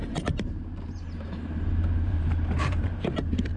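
Car driving slowly, heard from inside: a steady low engine and road rumble that grows louder about two seconds in, with several short sharp clicks and knocks.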